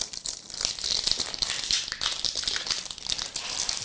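Foil trading-card pack wrapper crinkling in the hands as it is pulled open, a continuous run of fine crackles.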